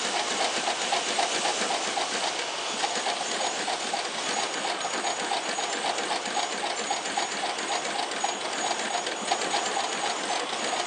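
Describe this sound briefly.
A multi-head computerized rhinestone fixing machine running, its many heads setting hotfix rhinestones onto fabric with a steady, rapid mechanical clatter of dense clicks.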